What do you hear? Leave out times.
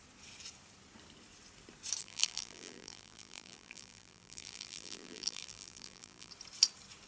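Plastic parts of a JBL Tune 510BT headphone headband being handled by gloved hands while a thin cable is routed through it.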